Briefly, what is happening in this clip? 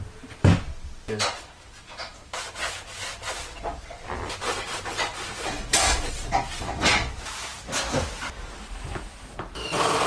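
Hands rubbing and scraping over drywall and wooden framing in short, uneven strokes.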